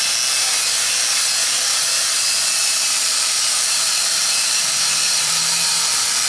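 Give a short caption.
Electric angle grinder with a wire cup brush running steadily against a rusted steel caboose roof, stripping paint and rust.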